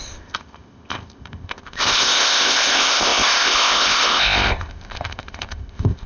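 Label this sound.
power tool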